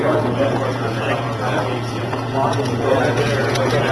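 Indistinct voices talking in the background of a room, over a steady low hum.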